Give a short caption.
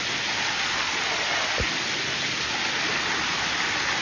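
Small rocky stream flowing over boulders, a steady rush of water.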